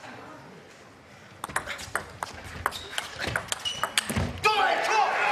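Table tennis ball clicking off bats and table in a quick rally of a dozen or so hits, starting about one and a half seconds in after a short quiet. Near the end the point finishes and the crowd breaks into cheers and rising applause.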